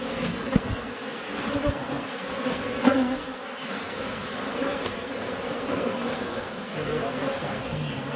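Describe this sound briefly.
Honeybees buzzing around an open hive: a steady, dense hum of many bees in the air.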